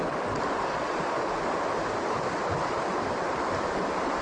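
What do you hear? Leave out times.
Shallow river water running steadily over a riffle, an even rush with no break.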